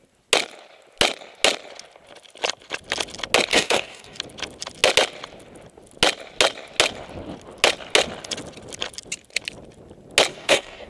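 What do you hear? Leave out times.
Many gunshots fired in quick strings with short breaks between them.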